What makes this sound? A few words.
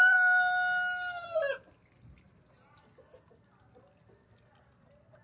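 rooster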